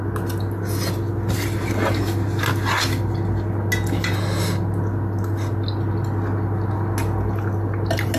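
Eating sounds: chewing, with scattered light clicks of a metal fork against a plate, over a steady low hum.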